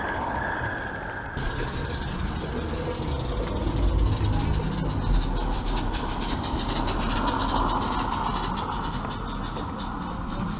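Live-steam garden railway locomotive and its train running past on the track, with a fast run of even clicks through the middle of the pass.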